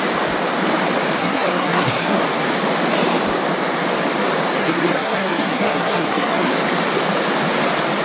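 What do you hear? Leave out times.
Steady rushing of flowing river water.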